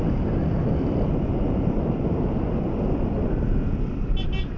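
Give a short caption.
Motorcycle engine pulling away.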